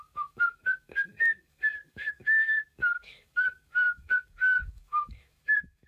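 A person whistling a tune of about twenty short notes, around three a second, that stops shortly before the end.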